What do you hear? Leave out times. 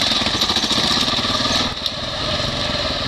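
2006 Husaberg FE550e's single-cylinder four-stroke engine pulling along a rough dirt trail, its pitch rising and falling with the throttle, with frequent knocks and rattles from the bike hitting bumps.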